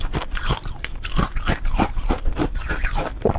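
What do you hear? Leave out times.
Crunching and chewing of frozen foam ice, close to the microphone: dense, rapid crackling crunches as the frozen block is bitten and chewed.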